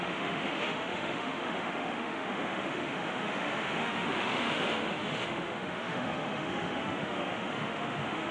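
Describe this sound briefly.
Sea surf breaking on a beach: a continuous rushing wash of waves.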